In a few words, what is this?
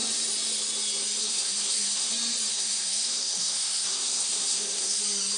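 circular saw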